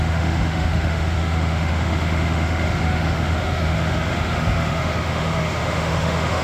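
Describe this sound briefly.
Caterpillar 3208 V8 turbodiesel of a Ford C8000 fire engine idling steadily, with an even low rumble.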